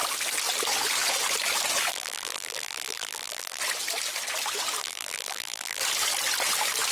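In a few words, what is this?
water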